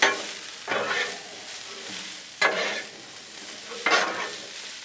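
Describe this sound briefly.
Metal spatulas scraping across a steel flat-top griddle, tossing broccoli and onion that sizzle on the hot surface.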